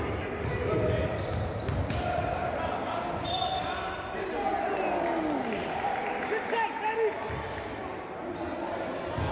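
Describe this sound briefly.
Basketball game in a gymnasium.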